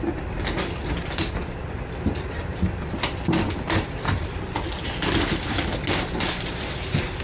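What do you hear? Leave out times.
Plastic shrink wrap being torn and crinkled off a cardboard box, in scattered crackles and knocks.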